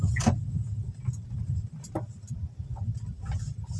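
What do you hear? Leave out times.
Inside the cabin of a 2012 Kia Rio hatchback.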